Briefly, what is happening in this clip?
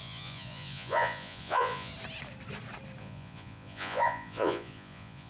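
German Shepherd puppies whining and yipping.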